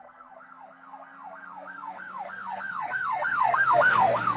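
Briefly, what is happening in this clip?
A siren wailing in quick rising-and-falling sweeps, growing louder and dropping in pitch as it passes.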